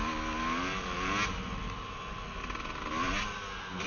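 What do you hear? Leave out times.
Off-road vehicle engine being ridden hard, its pitch sweeping up and down over and over as the throttle is opened and closed. A strong low rumble runs underneath, and several sharp knocks are heard.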